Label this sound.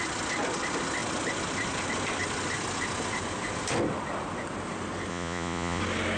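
car engine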